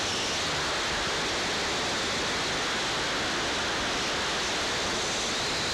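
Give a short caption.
Electric RC glider in flight, heard from its onboard camera: loud wind rush over the microphone together with the whine of the electric motor and spinning propeller, wavering up and down in pitch.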